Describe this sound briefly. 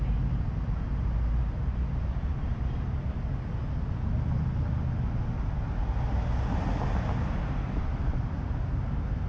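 Steady wind rumble on the microphone and city traffic noise while riding an electric scooter.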